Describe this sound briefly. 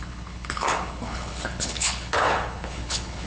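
A wheel-bearing grease packer pressed down underfoot on a concrete floor, packing grease into the bearing.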